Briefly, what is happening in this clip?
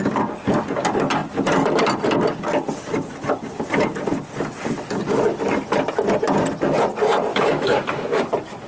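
A Honda Odyssey front door latch assembly and its cables being wiggled and worked down inside the hollow steel door: a tight fit, with plastic and metal knocking, rattling and scraping against the door's inner panel.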